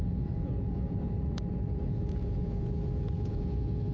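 Steady cabin roar of an Airbus A320 in flight, heard inside the cabin: its CFM International engines and the airflow make an even rumble with a steady whine over it. One sharp click about one and a half seconds in.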